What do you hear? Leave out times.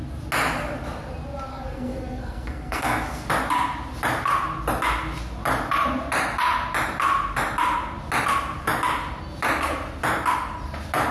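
Table tennis rally.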